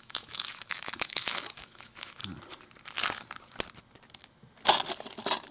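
Plastic wrapping and foil trading-card pack wrappers crinkling as they are handled and unwrapped, in bursts: a longer one in the first second and a half, then shorter ones around three and five seconds in.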